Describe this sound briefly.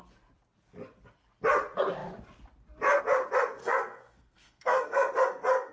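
Dog barking loudly over and over in quick runs of two to four barks, with short pauses between the runs.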